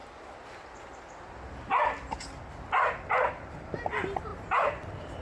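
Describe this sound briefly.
A dog barking.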